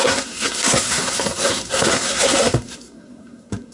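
Cardboard product box being opened and handled: irregular rustling, crinkling and scraping for about three seconds, then it goes quiet apart from a single knock.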